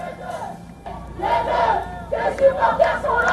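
Crowd cheering and shouting, many voices overlapping; it grows louder about a second in.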